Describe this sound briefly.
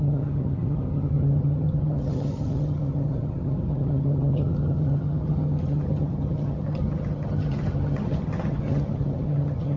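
Volvo 7000A articulated bus's Volvo D7C275 six-cylinder diesel, driving through a ZF 5HP592 automatic gearbox, running under way with a steady drone that changes pitch a few times, with scattered knocks and rattles.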